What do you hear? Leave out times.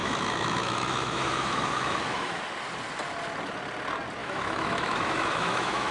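Kubota M6040SU tractor's diesel engine running steadily under load as it drives a rotary tiller through flooded paddy mud.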